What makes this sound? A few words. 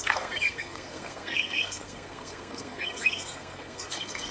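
bird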